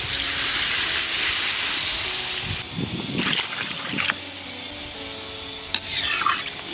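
Water poured into a hot pan of potatoes fried in mustard oil and spice paste, hissing and sizzling hard for about three seconds. The hiss then settles into quieter bubbling, with a few stirring or pouring noises and a single click, and cuts off abruptly near the end.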